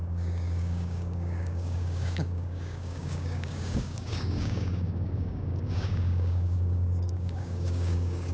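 Steady low rumble of flowing river water and wind on the microphone, with a few short, sharp sounds scattered through it.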